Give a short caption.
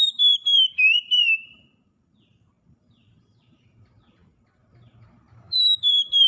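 Oriental magpie-robin singing.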